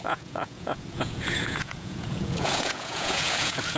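Water splashing in a quick rhythm, about three splashes a second, with a longer rush of water noise about two and a half seconds in.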